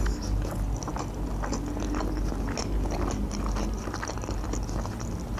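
A person chewing a mouthful of soft layered mimosa salad: many small, irregular mouth clicks.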